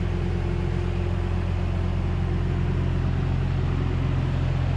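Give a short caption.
Toyota pickup truck engine idling steadily, a low even rumble with no revving.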